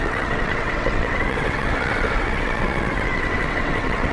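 Motorcycle engine running steadily at low speed as the bike rolls slowly across gravel, with a low rumble under faint steady tones.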